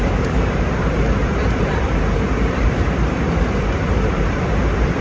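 Steady cabin noise of an Airbus A320 in flight, heard from a window seat: a constant rush of airflow with a deep engine drone underneath, unchanging throughout.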